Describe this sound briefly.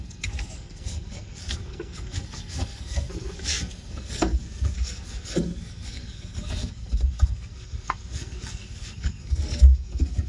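A cloth rag rubbing and wiping over the plastic relays, fuses and wiring of an excavator's electrical panel, with scattered irregular clicks and knocks over an uneven low rumble.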